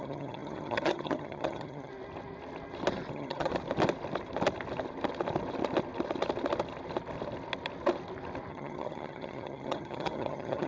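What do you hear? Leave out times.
E-bike riding over a loose, stony gravel track: the tyres crunch continuously over the stones while the bike rattles, with frequent sharp knocks as it hits rocks.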